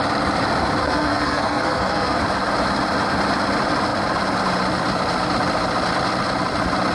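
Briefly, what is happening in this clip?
Honda 8 hp four-stroke outboard kicker motor running steadily, pushing the boat along.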